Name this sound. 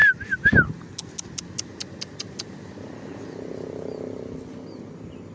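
bird call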